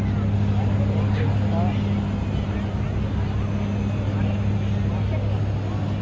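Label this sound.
ice resurfacer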